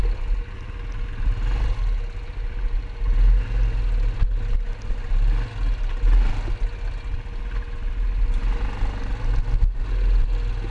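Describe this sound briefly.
Yamaha ATV's engine running steadily while it is ridden over a rough, rocky dirt trail. A strong low rumble is broken by scattered short knocks from bumps.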